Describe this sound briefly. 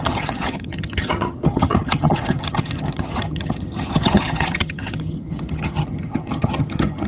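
Foil trading-card pack wrappers crinkling and rustling as the packs are pulled out of a cardboard box and handled, with scattered scrapes and taps.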